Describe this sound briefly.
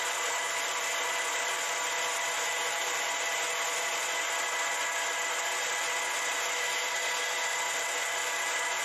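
A 7x14 mini lathe with a brushless DC motor runs steadily with a whining gear-train hum at a spindle speed of around 900 rpm.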